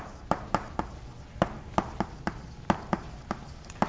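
Chalk writing on a blackboard: a faint, irregular run of sharp taps and short scrapes as words are written.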